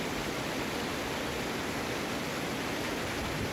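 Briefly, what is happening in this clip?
River rapids rushing over rock ledges and boulders.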